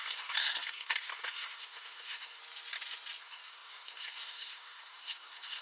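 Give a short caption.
Rustling and clicking of a heavily loaded backpack's nylon straps and buckles being pulled tight and fastened, in short irregular bursts over a faint steady hum.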